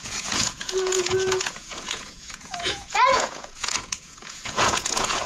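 Crinkling and rustling handling noises, with a couple of short voice calls, one held briefly and one rising and falling.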